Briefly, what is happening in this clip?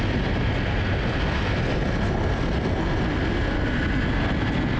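Loud, steady rush of wind on the microphone mixed with the running noise of a moving vehicle, recorded by a camera riding on it.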